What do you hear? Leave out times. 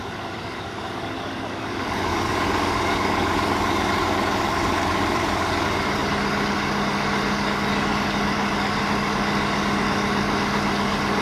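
Heavy diesel vehicle engine running.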